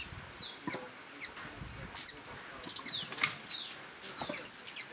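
Many small birds calling with quick, high chirps and short falling whistles, several every second, with wings fluttering.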